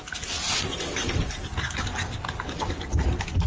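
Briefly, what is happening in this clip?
A Shiba Inu eating from a hollowed-out squash bowl: steady small chewing clicks and smacks.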